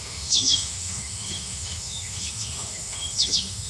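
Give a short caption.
Insects buzzing steadily, a high continuous drone.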